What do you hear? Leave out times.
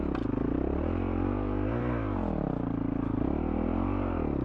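Honda CRF450RL single-cylinder four-stroke engine running through a Yoshimura RS-4 full exhaust while the bike is ridden on a dirt trail.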